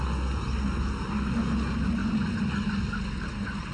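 A herd of Cape buffalo moving through a muddy wallow: a steady low rumble of splashing water, mud and hooves, sensed as danger when a lion approaches.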